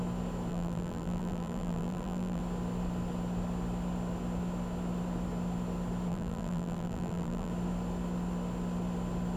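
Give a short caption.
Outdoor heat pump condensing unit running with a steady low hum from its compressor and fan.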